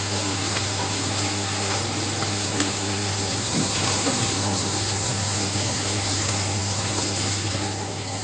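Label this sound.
deep frying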